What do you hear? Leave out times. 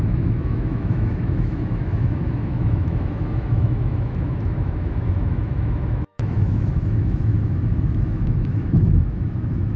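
Steady low road and tyre rumble inside a car's cabin driving on a freeway.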